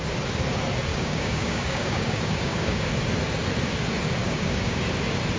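Large waterfall in flood, a heavy volume of muddy water pouring over the falls: a steady, dense rushing noise, strongest in the low end.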